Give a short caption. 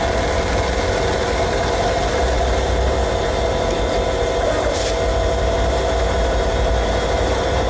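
Automatic sewing machine running steadily, a continuous mechanical hum with low rumble.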